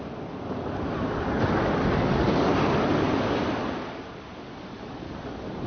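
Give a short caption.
Ocean surf.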